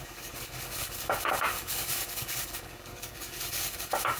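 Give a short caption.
Seasoning packets and containers being handled on a kitchen counter.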